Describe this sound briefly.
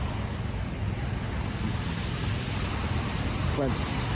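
Steady traffic noise from wet city streets: an even hiss with a low rumble beneath it.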